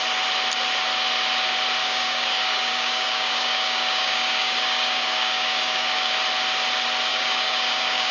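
1988 Pelonis Safe-T-Furnace 1500 W space heater's fan running steadily: an even rush of air with a constant tone and a lower hum in it, as the heater pushes out the last of its heat while cooling down.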